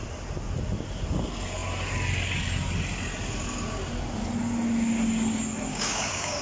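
City street traffic, with double-decker bus engines running as the buses pass close by. A short hiss comes about five and a half seconds in.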